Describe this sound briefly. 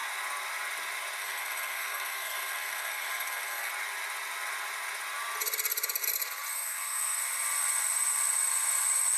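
Sieg SX2P mini mill spindle running at 1000 RPM with a steady motor whine while a quarter-inch reamer cuts through brass bushes.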